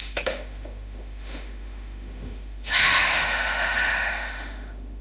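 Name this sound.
sigh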